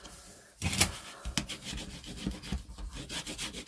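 Sheet of patterned scrapbook paper being rubbed and slid by hand across a craft mat, the fingers pressing a glued flap down. It is almost quiet for the first second, then comes a scratchy rustle with a couple of light taps.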